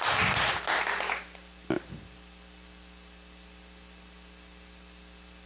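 Audience clapping and reacting, dying away about a second in, then a steady electrical hum from the hall's sound system with one short vocal sound about one and a half seconds in.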